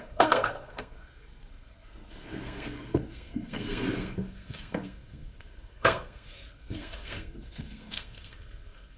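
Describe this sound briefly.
Dishes and utensils being handled and set down on a table: several sharp knocks.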